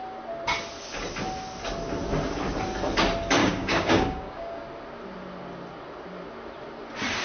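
Hankyu 6300-series train stopped at a station, heard from inside the car: a two-note chime alternates, then the sliding doors close with a rush of air and a run of knocks and clatter, loudest about three to four seconds in. A hiss of air comes in near the end.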